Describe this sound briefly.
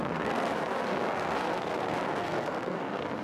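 Off-road vehicle engine picking up speed along a gravel dirt trail.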